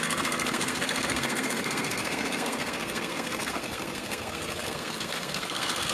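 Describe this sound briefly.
Small Mercury four-stroke outboard motor running steadily, pushing a canoe across the water, heard up close with a constant hiss of water and air.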